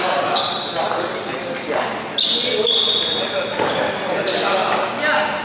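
Badminton rally on a wooden gym court: rackets striking the shuttlecock with sharp hits a second or two apart, and sneakers squeaking briefly on the floor as the players move, all echoing in a large hall.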